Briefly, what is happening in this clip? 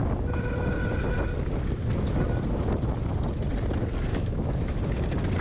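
Mountain bike descending a rough dirt trail: wind buffeting the microphone, tyres rumbling, and the frame and chain rattling over bumps.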